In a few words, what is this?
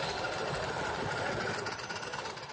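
model steam locomotive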